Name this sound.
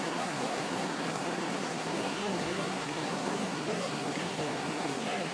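printing press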